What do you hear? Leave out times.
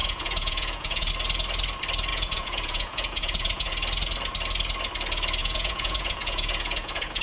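Case 830 tractor engine starting cold.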